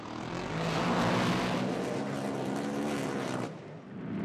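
Drag boat racing engines running at full throttle as the boats launch and run down the course, with spray hiss. The sound dips briefly near the end, then rises again.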